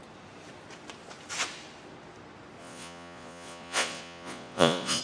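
Metal hand tools being handled: a couple of soft swishes, then a sharp metal clink with brief ringing about four and a half seconds in, the loudest sound.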